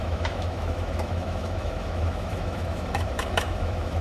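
Ground beef and onions sizzling steadily in an Instant Pot's steel inner pot, over a low steady hum. There are a few light clicks, with a quick run of three a little after three seconds in.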